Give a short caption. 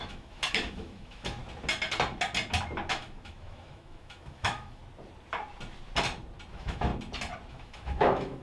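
Irregular metal knocks, clanks and scrapes as a black stovepipe is handled and fitted, along with steps on an aluminium stepladder.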